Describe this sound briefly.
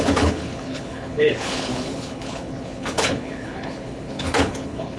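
Plastic bag rustling and short knocks as bass are tipped from a bag into a plastic weigh basket on a scale.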